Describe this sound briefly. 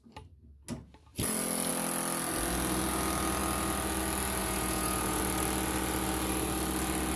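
A few clicks.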